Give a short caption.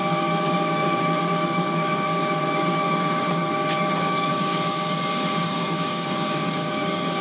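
Bell 206 JetRanger helicopter heard from inside its cabin, its Allison 250 turboshaft engine and rotor running steadily: a high thin whine over a dense drone with several steady tones.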